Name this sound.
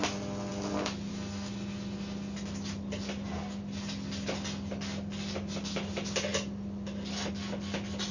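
electric arc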